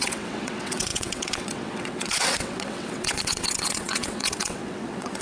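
1972 Konica Autoreflex 35mm SLR being wound on after loading film: about five bursts of rapid ratcheting clicks from the film-advance lever, with one louder clack about two seconds in as the shutter fires, advancing the film past the blank leader frames.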